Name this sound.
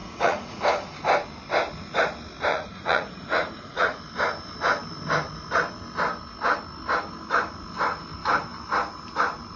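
model train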